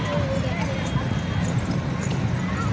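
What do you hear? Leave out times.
Outdoor park ambience: a steady low rumble with faint voices and small children's footsteps on a paved path.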